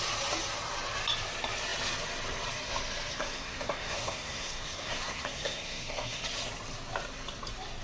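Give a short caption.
Food sizzling as it fries in oil in a pot.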